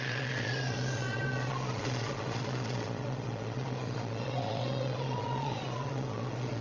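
Steady low hum over the stove, with a small child's high, wavering whimpering cries that rise and fall near the start and again in the second half. There is a short clatter in the middle.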